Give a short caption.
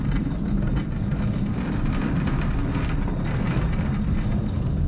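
A cart rolling along subway rails.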